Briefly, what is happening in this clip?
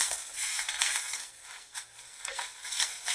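Packaging being pulled and torn off a set of books by hand: continuous crinkling and crackling, with louder bursts now and then.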